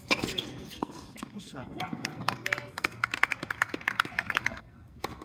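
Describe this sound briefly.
Tennis balls struck by rackets during doubles rallies: sharp, separate pops.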